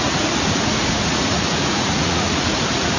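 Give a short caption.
Steady rush of a waterfall, an even hiss of falling water that holds at one level throughout.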